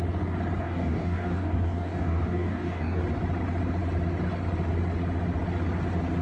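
An engine running steadily: a constant deep hum with a faint higher tone above it, no change in speed.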